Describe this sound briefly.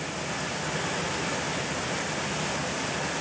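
Rice-milling machinery running steadily.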